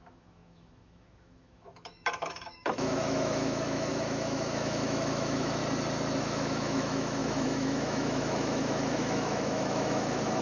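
Homemade band sawmill's 6.5 horsepower gas engine ticking over quietly, then a few clicks. About two and a half seconds in it jumps at once to full speed, and the band blade cuts steadily through a log.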